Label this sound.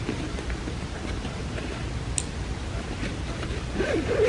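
zipper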